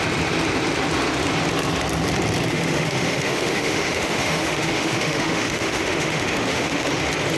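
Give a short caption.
Lionel O-gauge model train with passenger cars running around the track: a steady noise of metal wheels on the rails and the locomotive's motor.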